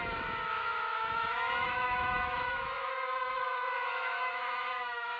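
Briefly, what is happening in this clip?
ZMR250-based FPV racing quadcopter's motors and propellers whining as it flies overhead.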